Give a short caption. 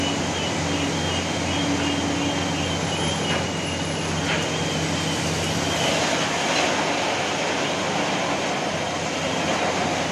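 Steady, loud drone of heavy diesel machinery loading coal into a barge: the excavator on the floating crane and a wheel loader, with a thin high whine over the engine hum.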